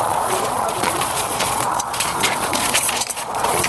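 Footsteps on a dirt path with a steady stream of light clicks and jingles as the walker moves, over outdoor background noise.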